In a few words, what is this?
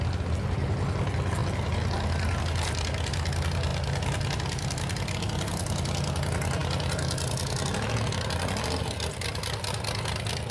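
car engine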